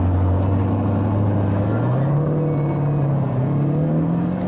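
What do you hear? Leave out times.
High-performance car engines revving and accelerating away one after another.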